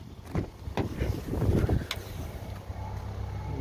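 Rear door of a 2022 Ford Maverick pickup being opened: a sharp click of the handle and latch about a second in, rustling handling noise, then a second click just after two seconds.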